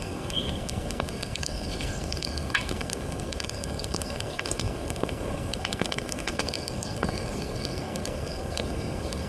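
Scattered light clicks and taps of a fork against a pan as a man eats from it. Faint high bird chirps come in the background from about one and a half seconds in.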